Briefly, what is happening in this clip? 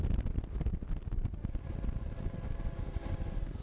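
Wind buffeting the microphone and road rumble from a car driving with its window open.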